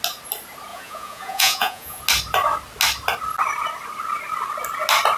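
Several sharp clicks from the keypad buttons of a handheld video borescope being pressed, spaced irregularly.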